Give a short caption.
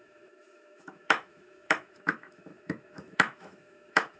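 Irregular sharp clicks and taps, about fifteen of them, some in quick pairs or clusters, over a faint steady hum.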